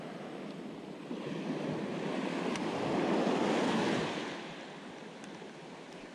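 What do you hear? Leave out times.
Small waves washing up and back on a sandy beach.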